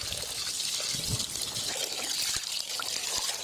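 A steady stream of water poured into a steel bowl of chopped chicken, splashing over the meat as hands rinse and turn the pieces.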